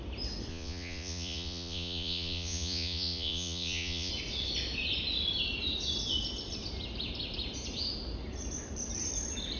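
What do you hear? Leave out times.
A dense chorus of many birds chirping and calling, the calls overlapping without a break, over a steady low background rumble.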